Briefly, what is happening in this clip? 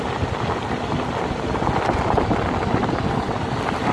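Wind buffeting the microphone of a moving vehicle, over its steady road noise.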